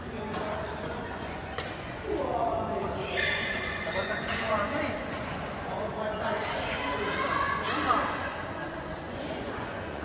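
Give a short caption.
Badminton rackets striking a shuttlecock.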